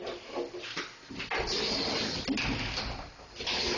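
A closet door being slid open, rumbling along its track with sharp clacks about halfway through and near the end.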